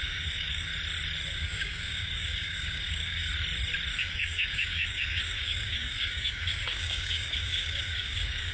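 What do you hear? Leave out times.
Night chorus of frogs and insects.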